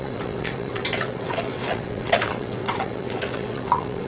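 Dog's mouth making a few short clicks and smacks, spaced irregularly, over a steady low electrical hum.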